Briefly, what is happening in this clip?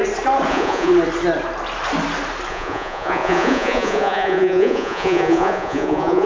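Pool water splashing and churning as plastic gallon jugs are pushed and swung through it underwater.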